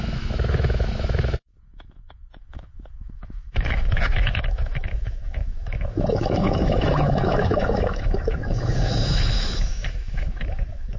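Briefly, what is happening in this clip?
Scuba diver breathing underwater through a regulator.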